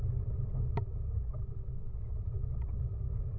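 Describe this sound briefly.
4x4 vehicle driving off-road: a loud, steady low rumble with a constant tone running through it, and a few sharp knocks.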